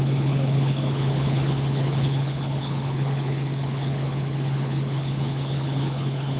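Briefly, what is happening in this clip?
Small helicopter in flight, heard from inside the cabin: a steady drone of rotor and engine with a strong, unchanging low hum.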